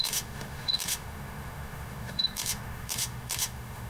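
Fujifilm X-S10 mirrorless camera's mechanical shutter firing about five times, single releases spaced irregularly across the four seconds, the first three each just after a short high beep. A crisp shutter sound, said to have depth and richness.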